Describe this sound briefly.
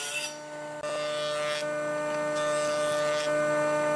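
Woodworking machines cutting wood.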